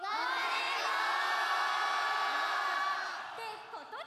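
A large concert audience shouting its answer to a call-and-response in unison, a drawn-out 'me too' in Japanese. The shout is held for about three seconds and fades out near the end.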